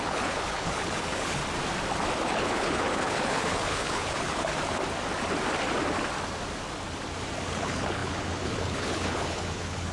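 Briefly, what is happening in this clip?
A steady rush of water and wind as a general cargo ship passes close by, its bow wave breaking along the hull.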